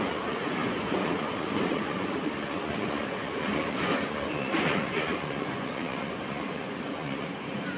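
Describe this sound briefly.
Inside a running 81-541 metro car: a steady rumble of the wheels and running gear with a constant whine over it, and now and then a clack of the wheels over rail joints.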